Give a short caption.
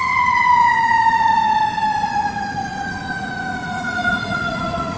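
Fire engine's siren winding down, one long tone whose pitch falls slowly and steadily.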